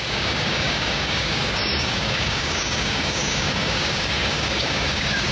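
Steady rushing of water around a river-rapids ride raft, with a short louder hiss just after the start.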